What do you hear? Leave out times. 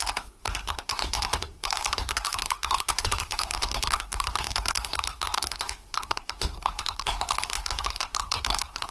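Fast, continuous typing on a Razer Huntsman Tournament Edition keyboard with linear optical switches.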